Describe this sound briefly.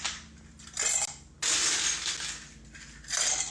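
Ice being scooped from an ice bucket and dropped into a copper mule mug.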